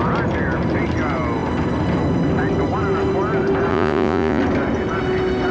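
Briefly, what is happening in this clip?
Atlas rocket's engines firing at liftoff: a loud, steady noise with many overlapping voices, unclear as words, over it.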